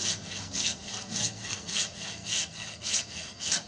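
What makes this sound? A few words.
hand saw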